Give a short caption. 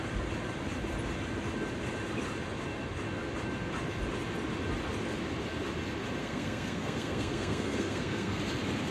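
Model coal train rolling past, a steady rumble and clatter of the hopper cars' wheels on the track.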